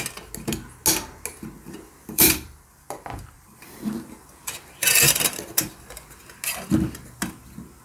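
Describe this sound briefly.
Irregular metallic clicks, taps and clatter as the small metal parts of a dismantled mini USB desk fan are handled, with no steady pattern.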